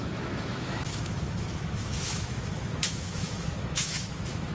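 City street ambience: a steady low rumble of traffic with wind buffeting the phone's microphone, broken by several short hissing rustles in the middle.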